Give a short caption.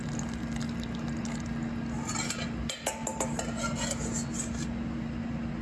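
Braising liquid being poured from a stainless steel bowl into a ceramic serving bowl over hominy.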